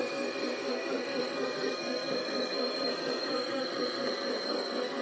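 Hydraulic pump of a 1/14 LESU 8x8 RC dump truck running with a steady whine as the tipped dump bed is lowered back onto the chassis, cutting off right at the end. Underneath is a steady, pulsing engine-like drone.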